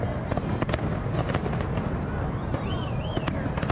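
Dense volley of aerial fireworks: shells bursting one over another in a continuous low rumble, thick with sharp bangs and crackles. A wavering whistle sounds about three seconds in.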